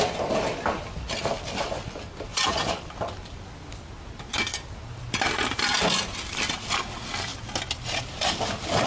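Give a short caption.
A steel shovel scraping up and dumping lit charcoal briquettes, the coals clinking and clattering against one another and the metal trash can in an irregular run of scrapes and knocks.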